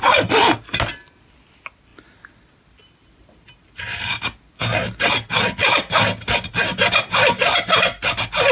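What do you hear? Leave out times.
Hacksaw cutting through the plastic housing of an electric shower's pressure switch in quick back-and-forth strokes. The strokes come in four runs separated by short pauses.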